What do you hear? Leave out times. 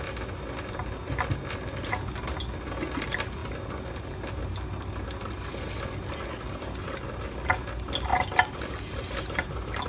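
A thin stream from a kitchen faucet trickling into a stainless steel sink, with irregular plinking drips and splashes.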